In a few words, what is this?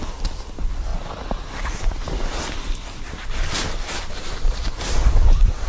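footsteps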